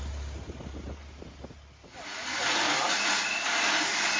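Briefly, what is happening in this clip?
Wind buffeting the microphone over the rush of water from a moving river boat.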